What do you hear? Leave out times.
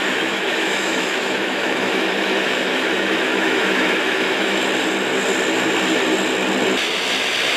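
AC-130U gunship's four Allison T56 turboprop engines running on the ground: a steady propeller drone made of several held tones, changing abruptly a few times.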